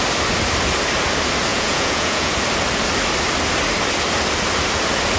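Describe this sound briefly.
Waterfall pouring down a rock chute into a plunge pool: a steady, unbroken rush of falling water.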